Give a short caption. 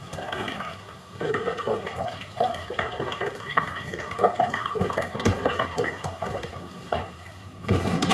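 Thin stream of reverse-osmosis water from a three-way faucet running into a glass and the steel sink, with steady pitched ringing over the splashing.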